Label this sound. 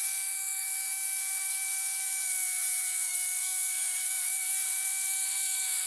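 die grinder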